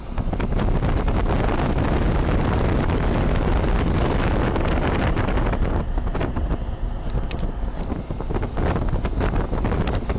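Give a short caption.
Loud rush of air from a 2004 Goodman 3.5-ton heat pump's outdoor fan blowing onto the microphone.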